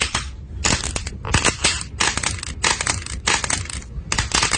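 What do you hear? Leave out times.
Slime squeezed and torn by hand, crackling and tearing in quick, irregular bursts.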